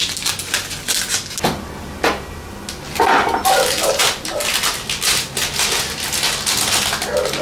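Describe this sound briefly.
Plastic bags crinkling and rustling, with small clicks and rattles as nuts are handled, scooped and weighed.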